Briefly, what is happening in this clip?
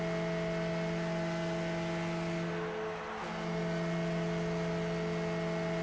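New Jersey Devils arena goal horn.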